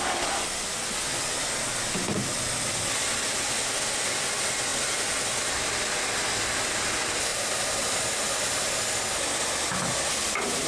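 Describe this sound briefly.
Steady machine and workshop noise in a rice-cake mill, broken by a few sharp metal knocks and clanks.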